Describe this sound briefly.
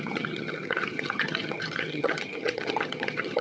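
Hands squeezing and kneading a soaked, softened bar of white soap in sudsy water: wet squelching with irregular sticky crackles and pops.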